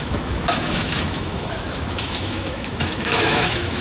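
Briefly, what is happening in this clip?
Pitchfork tines digging into and tossing a pile of partly broken-down compost, straw and food scraps.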